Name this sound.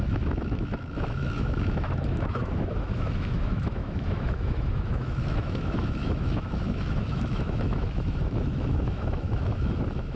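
wind noise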